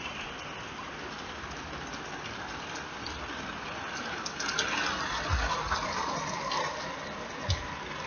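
Steady rain falling, with a few dull thumps in the second half.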